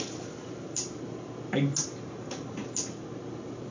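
Relay board driven by an Arduino clicking as its relays switch on and off together, a sharp click about once a second.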